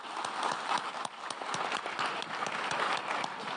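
Audience applauding a finished speech, with single sharp claps standing out, dying away about three seconds in.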